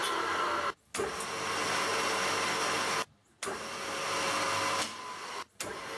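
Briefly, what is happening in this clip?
Small clicks and ticks of screwdriver work on electrical terminal screws.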